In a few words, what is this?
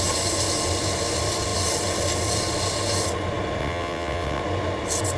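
wood lathe sanding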